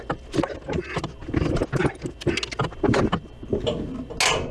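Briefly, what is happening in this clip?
Torque wrench ratcheting in short strokes as the rear main bearing cap nuts are run down to 85 foot-pounds.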